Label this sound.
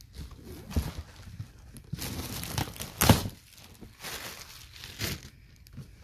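packaging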